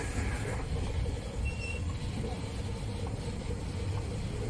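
Steady low rumble of road traffic, vehicle engines running.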